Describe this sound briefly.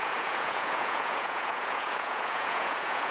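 Studio audience applauding to greet the host after his introduction, a dense, even clapping.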